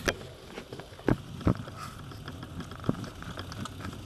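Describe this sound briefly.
Bicycle and its loaded bags rattling and clunking over the uneven towpath inside a long canal tunnel, a steady run of irregular sharp knocks and clicks with a faint hum beneath.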